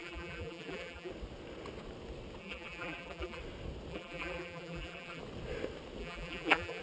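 Mountain bike riding fast down a dirt forest trail: a steady rumble and rattle of tyres and bike over the ground, with many small knocks and one sharp clack near the end.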